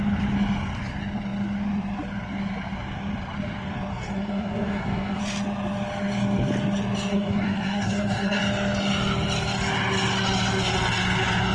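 Landini 105 Power tractor's six-cylinder engine running steadily under heavy load as it drives a Çelmak four-row forage harvester chopping silage corn, with the chopper's whir over the engine. It grows louder as the machine comes closer. The engine is working hard, which the owner says wears on its life, though it still keeps cutting.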